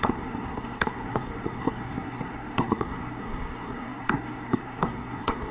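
Computer mouse clicking, sharp irregular clicks, some in quick pairs like a button press and release, over a steady low electrical hum.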